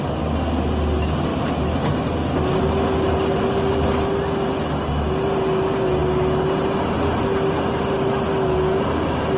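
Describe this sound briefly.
Diesel engine of a heavy earthmoving machine running steadily under load.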